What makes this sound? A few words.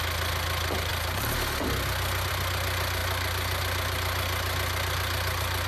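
tractor engine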